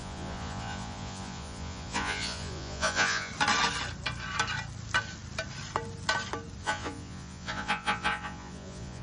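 Two metal spatulas scraping and clanking against a large, shallow iron pan as pad thai noodles are tossed, over the steady sizzle of frying. The strikes come in quick runs, thickest around the middle and again near the end, some leaving a short metallic ring.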